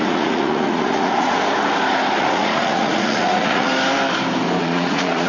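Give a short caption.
Race car engines running laps on an oval track: a steady, loud engine drone whose pitch rises and falls gently as the cars speed up and ease off.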